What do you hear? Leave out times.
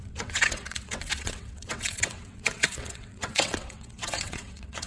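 A smartphone being crushed under the ram of a 12-ton hydraulic bottle-jack shop press: the glass screen and body crackle and snap in a dense run of sharp clicks and pops, with a low rumble underneath. The cracking grows louder and more frequent as the press closes.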